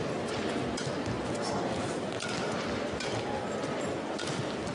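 Badminton rally: sharp cracks of rackets striking the shuttlecock, five in about four and a half seconds, over the steady background hiss of an indoor arena.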